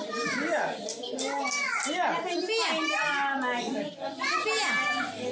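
A group of children talking and exclaiming over one another, many excited, high-pitched voices at once.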